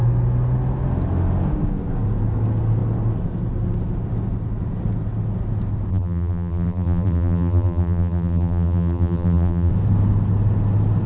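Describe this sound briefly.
Toyota GR Yaris's turbocharged three-cylinder engine with a Ragazzon exhaust, running hard under load and heard from inside the cabin.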